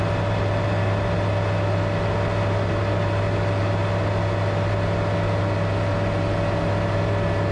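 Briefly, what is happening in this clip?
Comco Ikarus C42C ultralight's engine and propeller running in a steady drone during the climb just after lift-off.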